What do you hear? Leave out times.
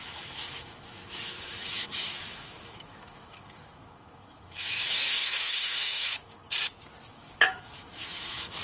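A rag scrubbing the axle's seal mating surface, rubbing on metal in irregular strokes.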